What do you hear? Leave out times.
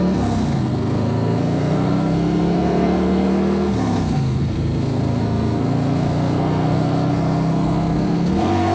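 Motorcycle engine riding at low revs.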